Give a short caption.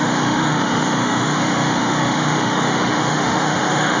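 A motor running steadily, a dense, unchanging mechanical hum.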